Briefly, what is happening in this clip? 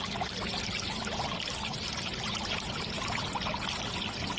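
Water pouring steadily from a toy tanker trailer's outlet pipe and splashing onto sand.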